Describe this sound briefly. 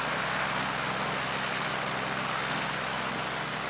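Breguet Atlantic's two Rolls-Royce Tyne turboprops running on the runway: a steady high turbine whine over engine noise, with a low propeller drone.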